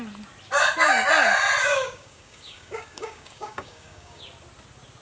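A rooster crows once, for about two and a half seconds, ending in a loud, harsh note. A few light clinks of a spoon against a plate follow.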